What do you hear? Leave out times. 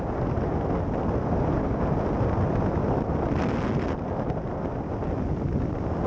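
Wind rushing and buffeting over the microphone of a camera on a motorcycle riding at road speed.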